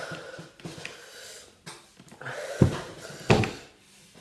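A man breathing hard through his mouth against the burn of a ghost pepper (Bhut Jolokia), with two loud, forceful exhalations close together a little past the middle.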